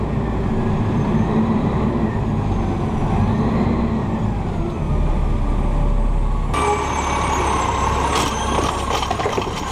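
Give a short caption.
Automated side-load garbage truck.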